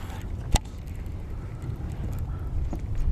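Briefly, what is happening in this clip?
Wind buffeting the microphone: a loud, steady, low rumble.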